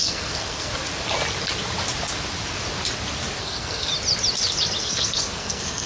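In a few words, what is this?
bird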